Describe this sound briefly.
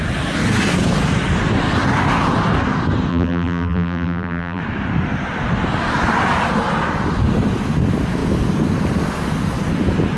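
Road traffic: cars driving past one after another, tyre and engine noise swelling and fading as each goes by, over a steady low hum of traffic.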